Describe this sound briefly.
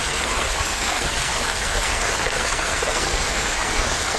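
Small woodland stream flowing over stones as a faint, steady wash.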